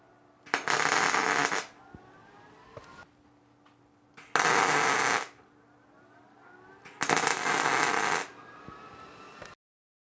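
MIG welder arc laying three short tack welds on steel washers, each a burst of arc noise about a second long, a few seconds apart.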